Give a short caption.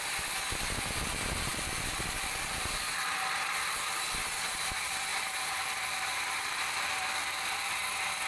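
Band sawmill cutting a squared teak log lengthwise: the saw runs steadily with a high-pitched sawing noise full of rapid ticking as the blade moves through the wood.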